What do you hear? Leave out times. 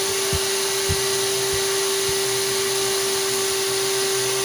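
A steady electrical hum at one pitch, with a few faint clicks from handling the cable and a plastic squeeze bottle.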